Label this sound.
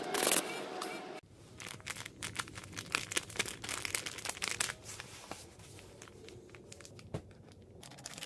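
spray can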